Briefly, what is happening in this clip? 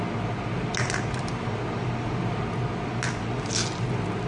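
A few sharp clicks and small rattles of a red plastic surprise-egg capsule, a little plastic toy and candy-coated chocolates being handled.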